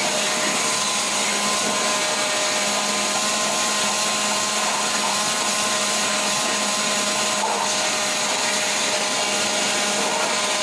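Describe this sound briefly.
Leaf blower running steadily, a constant whine over rushing air, its stream blowing straight into a dog's mouth as she bites at the nozzle.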